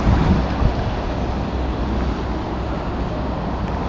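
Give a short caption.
Wind buffeting the microphone in a steady low rumble, over the hiss of heavy rain.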